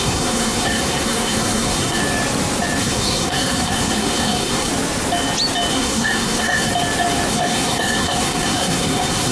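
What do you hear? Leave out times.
Sheep bells on a grazing flock tinkling faintly, struck irregularly as the sheep move their heads.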